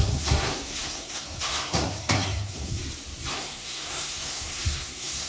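Glass shower door being scrubbed with a sponge in a rubber-gloved hand: irregular rubbing and scrubbing strokes on the glass, with a few dull knocks as the door is handled.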